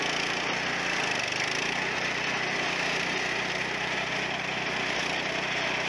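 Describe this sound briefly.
Walk-behind mini corn combine harvester running in the field: its small engine holds a steady note under the constant noise of maize stalks being fed in and snapped as ears are stripped into the hopper.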